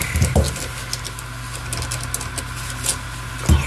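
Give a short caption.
Scattered metallic clicks, knocks and rattles as copper wires and tools are handled in and around a metal junction box, in clusters with pauses between, over a steady low hum.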